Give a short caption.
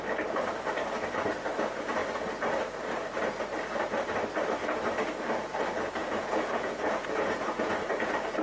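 Bosch Logixx WAS32461 washing machine drum turning in the main wash, a full load of wet laundry tumbling and falling inside it with a dense, uneven patter.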